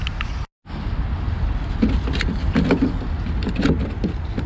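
Scattered light clicks and knocks of parts being handled while the tailgate's handle trim is taken apart, over a steady low rumble. The sound cuts out completely for a moment just under a second in.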